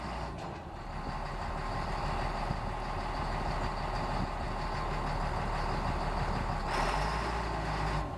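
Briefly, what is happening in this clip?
Caterpillar 140G motor grader's diesel engine running steadily, its note dipping briefly a few times while the hydraulics raise and angle the front plow blade.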